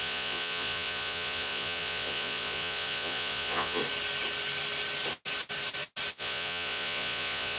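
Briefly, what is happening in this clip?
Electric pet hair clippers running with a steady buzz while trimming a long-haired Persian cat's coat. The sound drops out briefly a few times.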